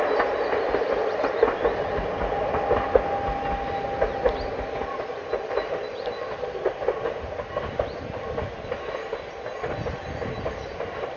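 Koleje Śląskie Elf (EN76) electric multiple unit running along the line at a distance: a steady rail rumble with wheel clicks, fading gradually as the train moves away.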